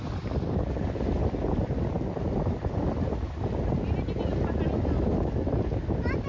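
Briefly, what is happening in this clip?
Wind buffeting the microphone on the open deck of a moving passenger ferry, over the rush of the boat's engine and water.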